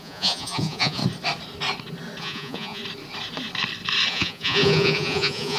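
Small dog panting hard during rough play, amid short, quick scuffling sounds.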